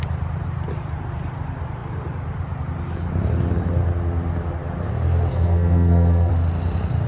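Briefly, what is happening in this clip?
200cc pit bike engine, running on a freshly fitted new cylinder, revving up and down as it is ridden.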